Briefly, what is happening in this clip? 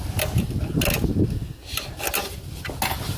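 Steel fence wire from a RedBrand woven wire fence clicking and scraping in irregular sharp ticks as it is pulled tight and wrapped by hand around a wooden post, over a low rustle of clothing close to the microphone.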